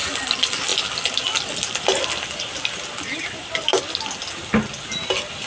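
Spinach pakoras sizzling in hot oil in an iron kadai, the hiss loudest at the start, while a metal spatula turning them knocks and scrapes against the pan a few times.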